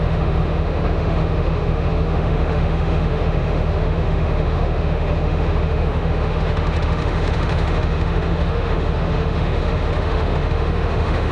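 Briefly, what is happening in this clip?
Class 50 diesel locomotive's English Electric 16-cylinder engine running at a steady, even note as the locomotive hauls a train of coaches slowly past.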